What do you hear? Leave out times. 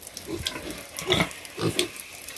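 Pigs grunting.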